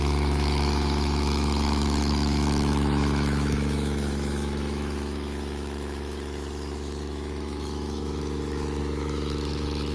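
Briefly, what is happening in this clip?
Diesel tractor engines of a Swaraj 855 and a New Holland 3630 running hard under heavy pulling load in a tractor tug-of-war, a steady loud drone.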